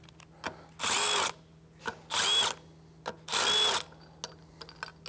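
Compact cordless driver running in three short bursts as it backs the bolts out of a bearing puller on a steel gear case, with light metal clicks between the runs.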